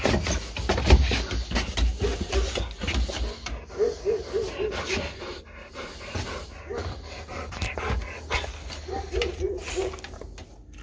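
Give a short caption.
A goldendoodle panting while its claws tap and skitter on wooden deck boards as it prances and spins in excitement for food.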